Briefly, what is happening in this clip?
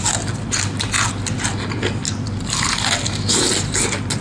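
Close-up crunching and chewing as the crisp, craggy crust of a deep-fried chicken drumstick is bitten into: many sharp crackles, one after another, with wet chewing between them.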